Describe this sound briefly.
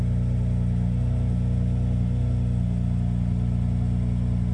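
Lamborghini Murcielago V12 idling steadily shortly after a cold start.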